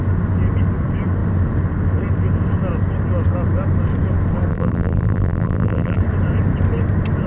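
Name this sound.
car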